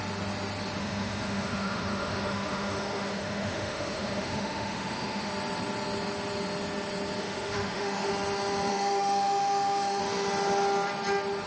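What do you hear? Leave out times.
Four-axis CNC router running: its air-cooled spindle spinning with a steady whine of several level tones over a machine hum as the tilted head moves over the workpiece.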